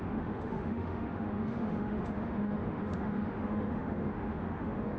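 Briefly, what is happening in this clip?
Steady road and engine noise of a car driving at speed through a road tunnel, heard from inside the cabin, with a constant low drone.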